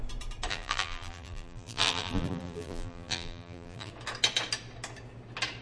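Steel draw tongs and other metal hand tools clinking and clattering as they are picked up and handled: a string of irregular sharp clinks and short rattles.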